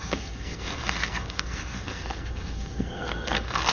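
Scratchy, crackling peeling and rustling of a fabric leg compression wrap's hook-and-loop straps being pulled open by hand, with scattered small clicks.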